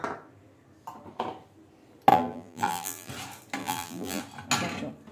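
Dry popcorn kernels rattling and scraping in a non-stick pan as they are pushed around with a spatula: a run of short clatters and scrapes, a few at first, then thick and fast from a little over two seconds in. There is hardly any sizzle: the oil is not yet hot.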